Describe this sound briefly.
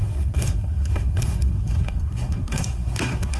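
Light, irregular clicks and scrapes of stiff copper wires being pushed into a circuit breaker's terminals and knocking against the neighbouring breakers and the metal panel.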